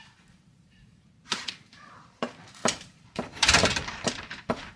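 A series of sharp knocks and thumps, with a louder clattering burst about two thirds of the way through.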